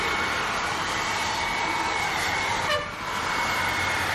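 Handheld electric hair dryer running steadily with a high whine and rushing air, blowing onto a charcoal grill to fan the coals hotter. The sound dips briefly about three seconds in.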